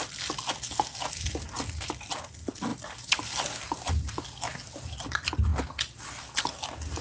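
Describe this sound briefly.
A person chewing a mouthful of grilled pork belly with kimchi and green onion salad close to the microphone: irregular wet clicks and soft crunches.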